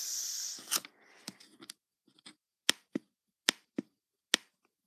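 Handling noise on a handheld phone: a rustle for about a second, then about eight sharp clicks or taps at uneven intervals, the loudest in the second half.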